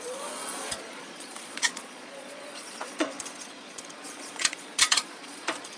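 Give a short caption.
A few faint metallic clicks and taps of bolts, lock washers and nuts being fitted by hand to a steel hydraulic-coupler bracket.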